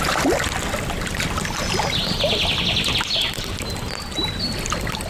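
Campfire crackling with frequent sharp pops over the steady rush of river water, and a bird's fast trill about two seconds in.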